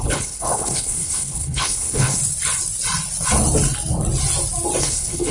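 Onions, dried red chillies and spices sizzling in oil in a kadhai while a wooden spatula stirs and scrapes through them in irregular strokes. The masala is being roasted lightly, only until it turns fragrant.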